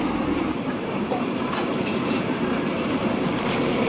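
Large pot of water at a hard rolling boil over a gas burner, a steady rumbling, bubbling noise.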